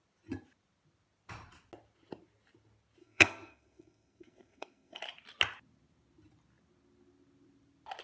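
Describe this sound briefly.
Handling noise: irregular sharp plastic clicks and knocks.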